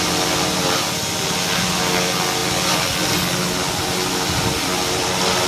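Devil 380 electric radio-controlled helicopter hovering: a steady whine from its motor and spinning rotors over a rush of blade noise.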